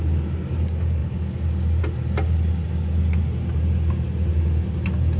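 Hyster forklift's engine idling steadily, with a few sharp clicks scattered over it.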